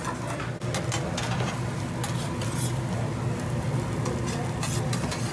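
Fried rice sizzling on a teppanyaki steel griddle, with a metal spatula scraping and tapping against the hot plate in many short, sharp clicks.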